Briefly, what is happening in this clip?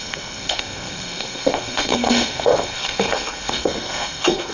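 Handling noise from a camera being taken off its tripod and moved by hand.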